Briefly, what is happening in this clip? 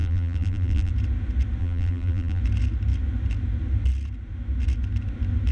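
Fire engine driving at highway speed: a loud, steady low rumble of engine, road and wind noise, with many small ticks and rattles over it.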